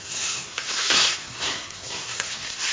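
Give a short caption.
Silicone spatula folding thick brownie batter in a mixing bowl: irregular soft scraping strokes against the bowl and through the batter.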